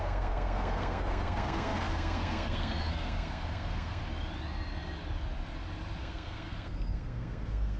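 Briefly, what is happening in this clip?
Street traffic: cars and a bus passing on the road.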